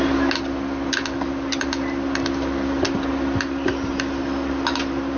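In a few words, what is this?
blade chopping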